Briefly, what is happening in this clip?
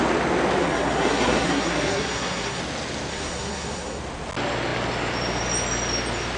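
Semi truck's diesel engine running steadily as it pulls a refrigerated trailer slowly past, loudest as the tractor goes by.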